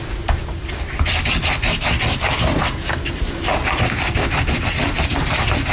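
Wax crayon rubbed over paper laid on a piece of rough, weathered wood, making a dry, scratchy rasp. It comes in quick back-and-forth strokes, about four a second, faint at first and louder from about half a second in.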